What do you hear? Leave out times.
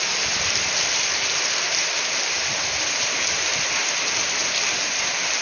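Steady rain falling on a wet concrete lane and the surrounding buildings, an even, unbroken hiss.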